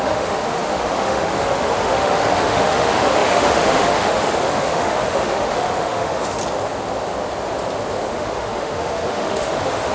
Wind medium to strong gusts in remote countryside (France)
Low mountain wind in secluded location in South of France at night, gusts of wind, almost no other noise, quite clean. A few drops of rain lightly audible.
Recorded with Tascam DR-40 internal microphones
mountain, windy, wind-howling, wind, howling, gusts